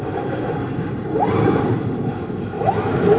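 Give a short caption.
Radio-controlled monster truck driving on an icy driveway: its motor whines up in short rising sweeps each time it accelerates, over a steady rushing noise of its tyres on the ice.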